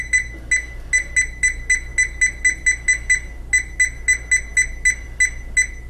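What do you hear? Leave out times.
Kitchen oven's timer keypad beeping as the timer is set.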